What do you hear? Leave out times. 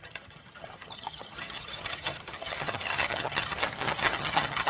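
Horse-drawn two-wheeled pony trap rattling along a woodland track: a dense, rapid clatter of hooves, wheels and body.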